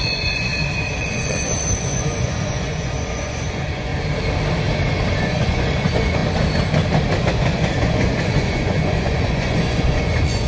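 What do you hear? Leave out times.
CSX coal train's hopper cars rolling past on a curve: a steady low rumble of wheels on rail, with high-pitched wheel squeal that comes and goes as the wheels grind through the curve.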